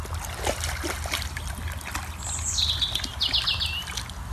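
Lake water splashing and trickling around a wading dog, in scattered short splashes, over a steady low rumble. About halfway through, a songbird gives one short high phrase: a falling note, then a quick trill that drops in pitch.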